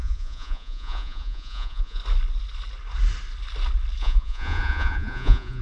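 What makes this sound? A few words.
humming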